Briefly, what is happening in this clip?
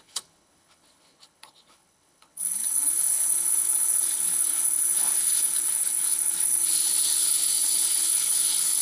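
A paper towel rubbing Yorkshire Grit abrasive paste onto a walnut pen blank turning on a wood lathe: a hissing rub in stretches with short breaks.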